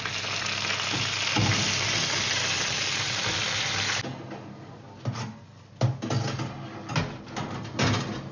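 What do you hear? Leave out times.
Chicken pieces sizzling loudly on a roasting tray in a hot oven as the oven is opened.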